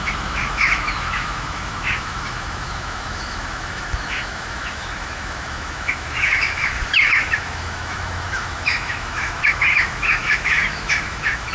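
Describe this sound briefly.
Birds calling.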